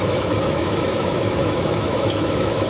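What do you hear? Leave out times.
Sirloin steaks sizzling as they sear in a hot frying pan, a steady hiss that swells and dips as they are moved.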